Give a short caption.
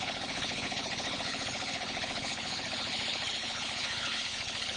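Sawmill band saw running and ripping a log as it is pushed through the blade: a loud, continuous machine noise with a fast, even pulse underneath.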